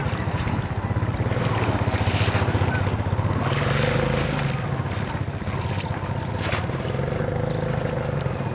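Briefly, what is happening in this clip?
Steady low drone of a small engine running, with a few short splashes and knocks of a person wading through shallow water.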